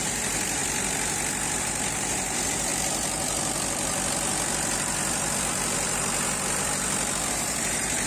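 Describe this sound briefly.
Mahindra 585 DI tractor's four-cylinder diesel engine running steadily at about 1400–1500 rpm under load, driving a groundnut (peanut) thresher through its PTO, with the thresher's own steady running noise mixed in.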